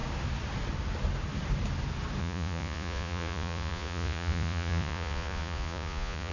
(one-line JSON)
{"title": "Irmingersgade (Blegdamsvej), København, Danmark - Sound of rain and thunder.", "date": "2022-07-12 15:10:00", "description": "Sound of rain on the balcony and the sound of thunder and sound of traffic on wet asphalt in the background.\nRecorded with zoom H6 and Rode ntg3. Øivind Weingaarde.", "latitude": "55.70", "longitude": "12.57", "altitude": "13", "timezone": "Europe/Copenhagen"}